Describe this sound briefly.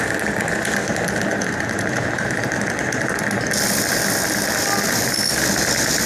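Piezotome I ultrasonic bone-surgery handpiece cutting the alveolar crest under saline irrigation: a steady high whine under a hiss.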